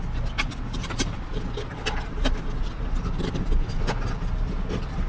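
Small clicks and scrapes of a screwdriver working the terminal screws of a plastic twist-lock connector as wires are fastened in, with one sharper click near the end.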